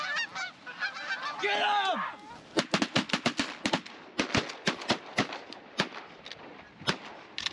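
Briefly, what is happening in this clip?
Canada goose honks and clucks overlapping continuously as a flock circles in over the decoys.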